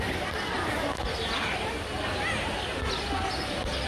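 Indistinct chatter of people's voices, with a few sharp knocks or taps scattered through it, the loudest about a second in and just before the end.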